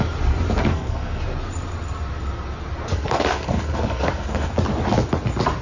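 A cat's paws thudding and scrabbling on sofa cushions as it leaps and pounces during play: a run of irregular thumps, the loudest a little over three seconds in.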